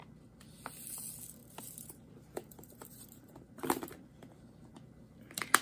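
Small plastic diamond-painting drills rattling as they are poured from a plastic tray, with scattered clicks and taps of the tray; a hissing trickle of drills comes about a second in, and sharper knocks follow near the middle and end.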